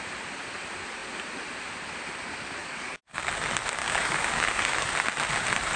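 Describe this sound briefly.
A few sharp hits and one ringing, bell-like ding over a faint hiss.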